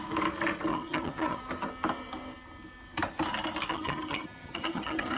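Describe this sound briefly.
Small fan motors of battery-powered Minion hover air-hockey pucks, running with a steady whir as they glide over a table, with sharp plastic clacks and knocks now and then.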